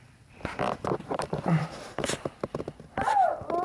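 Light knocks and rustling as a toddler clambers into a wooden dresser cabinet among stuffed toys, with one sharp click in the middle. About three seconds in, the toddler gives a short, high-pitched vocalization.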